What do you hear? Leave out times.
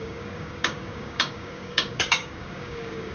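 Irregular sharp ticks of rainwater dripping from the gutter downpipes into a plastic IBC tote tank. They come at uneven gaps, sometimes two or three close together, each with a slight ring.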